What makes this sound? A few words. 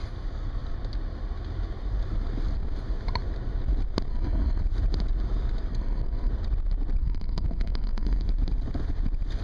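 truck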